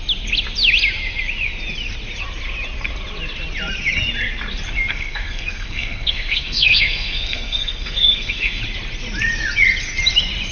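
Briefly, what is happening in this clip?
Outdoor birdsong: several songbirds singing and chirping.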